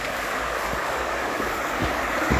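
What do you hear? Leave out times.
Shallow mountain river running low over a wide stony bed.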